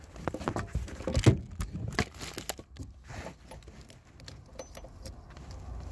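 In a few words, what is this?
power ratchet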